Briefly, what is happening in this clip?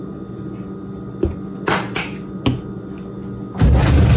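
A few sharp clicks and knocks of kitchen items being handled and set down.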